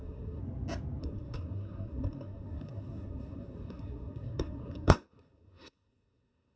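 Hands handling a large latex balloon, with a low rubbing rumble and a few small clicks, then one loud sharp bang about five seconds in as the balloon pops.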